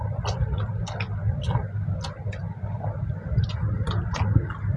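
People eating rice and mutton curry by hand: irregular wet clicks of chewing and lip-smacking, several a second.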